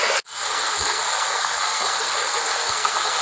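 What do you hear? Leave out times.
Shallow rocky stream running over stones: a steady rush of water.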